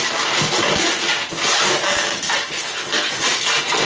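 Inflated green latex modelling balloon squeaking and rubbing under the fingers as its two ends are twisted and tied together, an irregular stretch of squeaks with a few sharper clicks.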